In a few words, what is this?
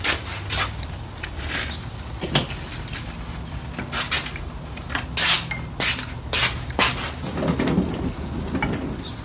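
tableware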